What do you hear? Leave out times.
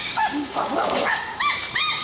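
A group of chimpanzees calling excitedly: many short, overlapping calls that rise and fall in pitch, typical of chimps worked up over finding ripe fruit.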